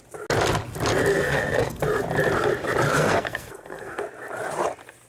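Hands rubbing and smearing wet paint across a painted board, a rough scraping sound that starts suddenly about half a second in and lasts about three seconds.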